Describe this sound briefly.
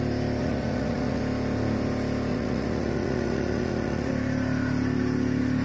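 Disco DSC141 wafer-processing machine running: a steady mechanical hum with a regular pulse.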